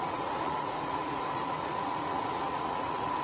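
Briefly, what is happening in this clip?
Hair dryer running steadily on the floor, blowing air to dry a wet cat after its bath, with a faint steady whine over the rush of air.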